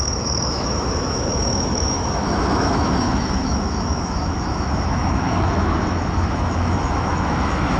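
Insects trilling: one steady, unbroken high-pitched note, over a low rumble.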